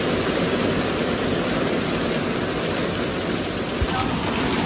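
Heavy rain pouring down onto a street and parked cars, a dense, steady downpour, with a single knock about four seconds in.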